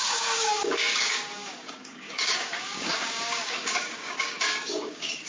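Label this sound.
steel drum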